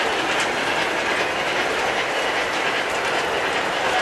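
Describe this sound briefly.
Lionel O-gauge model freight cars rolling along the track: a steady rolling rumble of metal wheels on rail with a few faint clicks.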